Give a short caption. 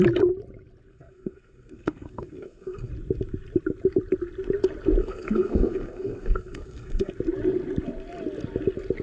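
Water heard from underwater.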